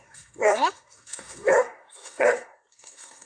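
A dog barking four times in short barks, roughly a second apart.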